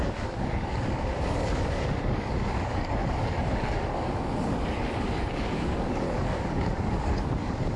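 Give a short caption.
Steady rush of wind over the microphone mixed with the roll of urethane skateboard wheels on asphalt at high speed.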